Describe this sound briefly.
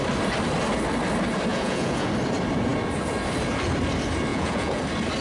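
Loaded freight flatcars rolling steadily past close by: a continuous rumble and clatter of steel wheels on rail, with knocks over the rail joints now and then and a faint steady high ringing tone.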